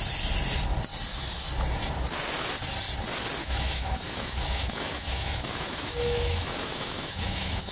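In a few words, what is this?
hiss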